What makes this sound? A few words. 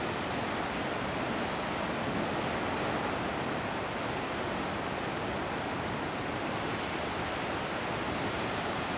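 surf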